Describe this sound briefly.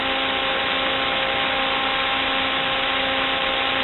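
A steady electrical buzzing hum over an even hiss, unchanging throughout. This is the noise on the audio channel of an analog FPV video link as recorded by the goggle DVR, not the sound of the quadcopter's motors.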